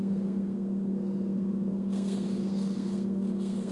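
A steady low hum at an even pitch, with a brief rustle about two seconds in.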